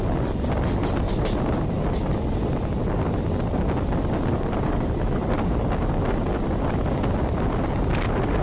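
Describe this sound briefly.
Loud, steady wind noise on a microphone held out of a moving electric local train, over the train's running rumble on the track.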